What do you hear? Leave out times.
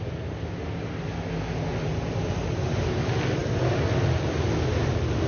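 Dirt late model race cars with GM 604 crate V8 engines running laps on the oval.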